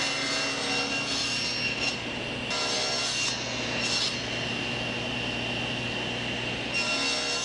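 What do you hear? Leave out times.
SawStop cabinet table saw running with a steady whine.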